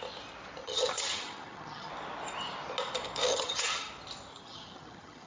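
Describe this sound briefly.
Ratchet wrench clicking in short bursts of rapid metallic clicks, several times, as the engine's cylinder head bolts are run down and snugged before final torquing.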